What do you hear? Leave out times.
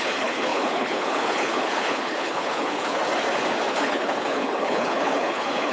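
Norfolk Southern maintenance-of-way train's flatcars, loaded with track machines, rolling past close by at speed: a steady, loud noise of steel wheels running on the rails.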